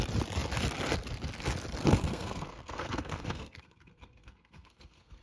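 Plastic mailer bag crinkling and rustling as hands rummage through it, loud for about four seconds, then dying down to a few faint rustles near the end.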